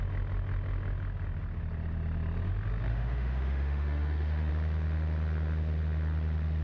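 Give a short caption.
Tecnam P92 ultralight's engine running steadily.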